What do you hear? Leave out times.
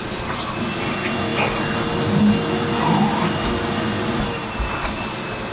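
Vacuum cleaner running steadily with a high motor whine.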